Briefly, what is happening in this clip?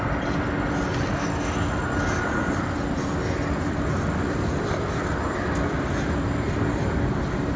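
Steady drone of jet aircraft engines and auxiliary power units around an airport apron, with a constant low hum and no single event standing out.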